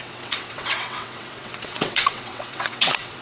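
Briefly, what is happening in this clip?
Scattered clicks, taps and scuffs of a cat and a dog moving about and playing, paws and claws on a wicker pouf and a wooden floor.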